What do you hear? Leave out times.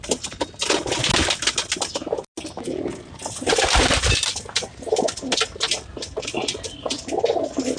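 A flock of racing pigeons cooing, with a rapid scatter of sharp taps from beaks pecking grain off the loft's grated floor.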